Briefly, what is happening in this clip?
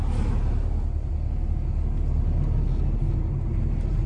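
Car driving, heard from inside the cabin.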